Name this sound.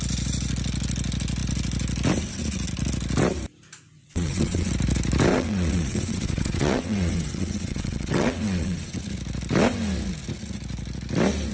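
motorcycle engine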